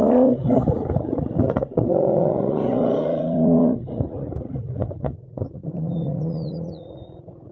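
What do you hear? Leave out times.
Pontiac GTO's V8 through a custom 4-inch exhaust, accelerating hard away through the gears.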